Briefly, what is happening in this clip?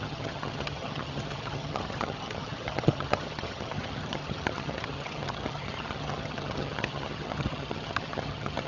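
Heavy rain falling steadily, with many individual drops ticking sharply close by.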